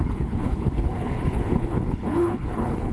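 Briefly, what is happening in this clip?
Wind buffeting the microphone of a deck-mounted camera on a sailing dinghy under way, a steady low rumble with water rushing and spraying along the hull.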